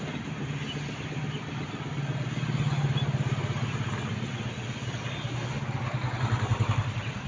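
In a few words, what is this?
engine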